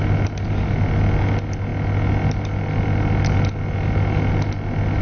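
Computer mouse clicking: about five pairs of sharp clicks, a second or so apart, over a steady low hum.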